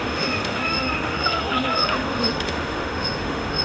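An insect chirping outdoors: short, high notes at one steady pitch, about twice a second, over a steady background hiss.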